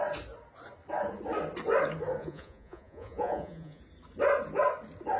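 A dog making about half a dozen short, soft pitched vocal sounds at irregular intervals.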